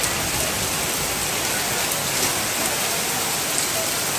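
Heavy rain pouring steadily onto a street, a dense even hiss with a few close drops ticking now and then.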